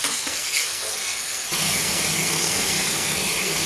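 A pan of pasta in salt cod sauce simmering and sizzling on a gas burner, with a few light clicks in the first second. Partway through, the sound steps up and a steady low hum joins the sizzle.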